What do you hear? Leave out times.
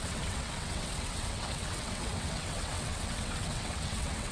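Thin water jets of a small ornamental fountain splashing steadily into a shallow pool.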